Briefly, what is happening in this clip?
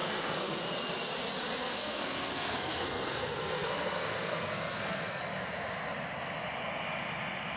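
Jet airliners passing low overhead on their landing approach: loud engine noise with a high fan whine, the tone sweeping down and back up as each goes over.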